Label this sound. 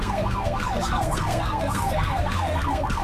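siren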